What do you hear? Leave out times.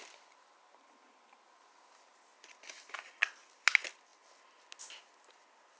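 Scattered light clicks, taps and crinkles from hands handling food and packaging on a plate while putting shredded cheese on small pizzas. A faint steady high-pitched hum runs underneath.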